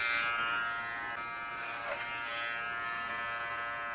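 Cordless electric hair clipper running with a steady buzz as it cuts hair over a comb, with a short rasp about two seconds in.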